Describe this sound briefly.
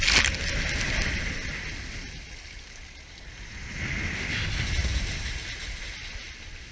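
Inflatable ring tube sliding down a waterslide.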